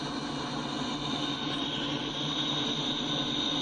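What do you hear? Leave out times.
Freight train passing behind several Norfolk Southern diesel locomotives, their engines running under load with a steady heavy rumble that grows louder.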